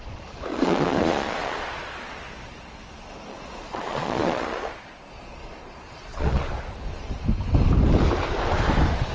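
Small waves washing onto a pebble beach, rising and falling in swells. From about six seconds in, wind buffets the microphone with a heavy low rumble.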